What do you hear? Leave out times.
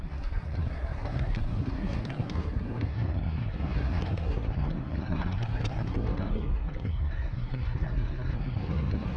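Wind buffeting the microphone over the rumble of a mountain bike riding fast down a downhill trail, with many short knocks and rattles from the bike over the ground.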